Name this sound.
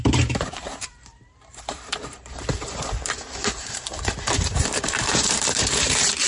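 shrink wrap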